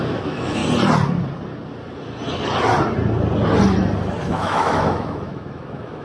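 Road and traffic noise from a motorcycle ride: vehicles running and passing, the sound swelling and fading several times.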